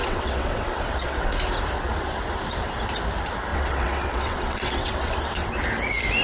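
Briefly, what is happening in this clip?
Small songbirds giving short, high chirps now and then at a garden feeder, with scattered light clicks and taps between them.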